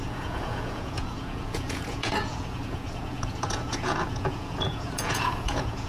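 A white plastic printer part being handled on a steel guide rod: a sharp knock about two seconds in, then scattered clicks and short scrapes as it is shifted by hand.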